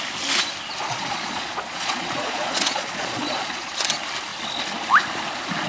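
Water sloshing and splashing as elephants wade and drink in a muddy waterhole, with a few sharper splashes and a short rising whistle about four and a half seconds in.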